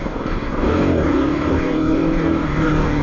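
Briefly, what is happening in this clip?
Aprilia RS 125's single-cylinder four-stroke engine running while the bike is ridden at low city speed.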